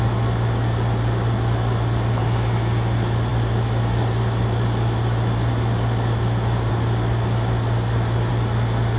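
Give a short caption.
Engine of a truck-mounted crane rig running at a steady idle: an even low drone that does not change.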